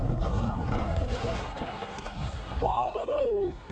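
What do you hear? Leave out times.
Wind on the microphone and the tyre of a Floatwheel ADV Pro self-balancing board rolling over a steep dirt hill.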